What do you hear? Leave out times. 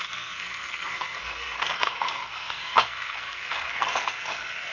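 Battery-powered Tomy Thomas toy trains running on plastic track: a steady high gear whine from the small motor with a rattle of wheels on the track. A few sharp clicks stand out.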